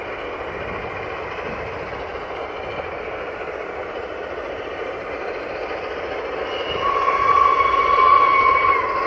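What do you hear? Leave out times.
Steam locomotive working a train, its exhaust a steady noise that grows louder as it approaches.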